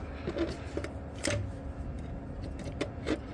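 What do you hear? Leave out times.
Pliers working a spring hose clamp onto a rubber coolant hose at the throttle body: a few light metallic clicks and clinks.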